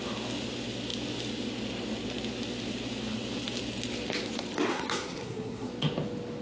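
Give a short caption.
Kitchen cooking sounds over a steady hum.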